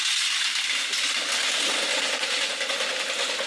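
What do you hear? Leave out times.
Ex-Deutsche Bahn Class 628 diesel multiple unit passing at speed.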